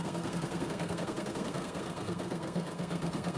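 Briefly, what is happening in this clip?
CNY E900 computerised embroidery machine stitching: a rapid, steady clatter of the needle over a low motor hum, with a brief rising and falling whine now and then.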